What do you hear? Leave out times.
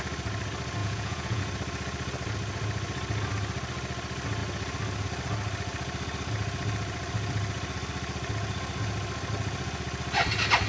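Motor scooter engine idling steadily with a regular low pulse.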